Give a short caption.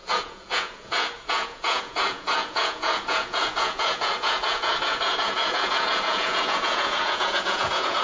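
Steam-exhaust chuffs from the ESU LokSound 5 sound decoder in a 1:32 Gauge 1 brass model of a Prussian T3 tank locomotive as it pulls away.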